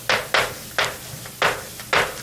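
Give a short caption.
Chalk writing on a blackboard.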